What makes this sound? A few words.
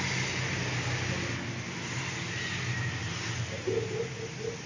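engine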